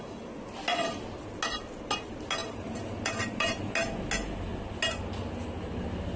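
Metal clinking and tapping against a stainless steel frying pan, about a dozen sharp, separate knocks over roughly four seconds, starting about half a second in, over a faint steady hiss.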